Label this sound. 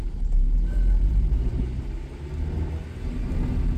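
car engine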